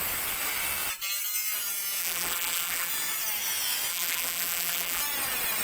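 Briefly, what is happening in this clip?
Handheld rotary tool with a small cutting disc cutting through the rusted sheet metal of a vintage flashlight. The motor whine sags and rises in pitch as the disc bites, with a few brief dips.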